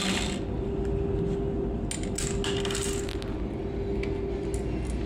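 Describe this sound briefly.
Scattered metallic clicks and clinks from handling a metal drawer slide against a cabinet side panel.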